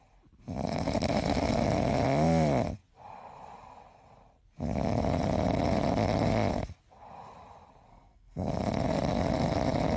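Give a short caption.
Sleeping grey cat snoring.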